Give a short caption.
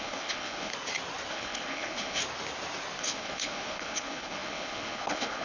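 A small wooden stick being shaved and scraped with a knife by hand: a run of short, sharp scraping strokes.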